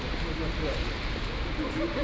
Hermann-Lingg-Straße, 慕尼黑德國 - In the Street
Morning, walking the streets, Traffic Sound, Voice traffic lights
Munich, Germany, 11 May, ~09:00